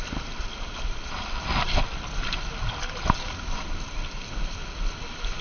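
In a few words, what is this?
wind noise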